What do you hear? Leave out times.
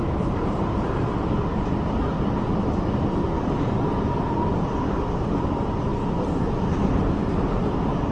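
Stockholm metro train running between stations, heard from inside the car: a steady rumble with a faint constant whine.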